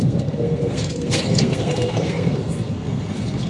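Jet airliner cabin noise: a steady, loud low rumble of engines and airflow heard from a passenger seat, with a few faint clicks on top.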